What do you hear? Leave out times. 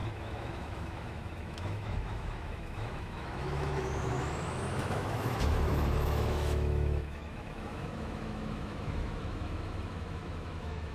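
Engine of a Berkut 8x8 all-terrain vehicle running steadily under load.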